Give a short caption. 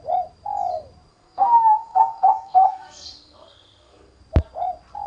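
Bangkok-bred zebra dove (perkutut) singing.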